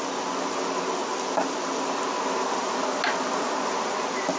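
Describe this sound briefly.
Ground pork patties frying on low heat in olive oil, a faint steady sizzle. Over it come sharp clicks of a metal spoon tapping the frying pan as the patties are shaped.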